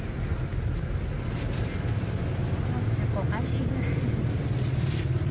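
A steady low rumble, with brief faint voices about three seconds in.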